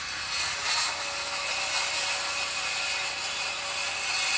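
Handheld circular saw spinning up with a short rising whine, then cutting steadily through a sheet of Advantech engineered-wood subfloor panel.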